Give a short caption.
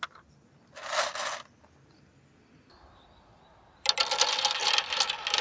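Marbles rolling and clattering through a plastic marble run's funnels and chutes.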